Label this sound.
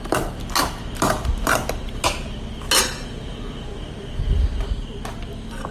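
spoon and bowl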